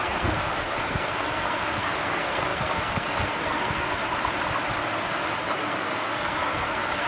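Heavy rain falling in a steady downpour during a thunderstorm.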